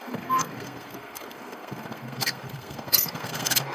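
Thin tin can being worked by hand: scattered sharp metallic clicks and scrapes, with a quick cluster of clicks about three seconds in.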